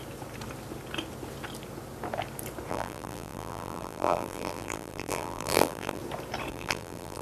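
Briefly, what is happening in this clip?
Close-miked mouth sounds of a person chewing and biting noodle soup with fish roe and milt: soft wet chews broken by scattered crunches.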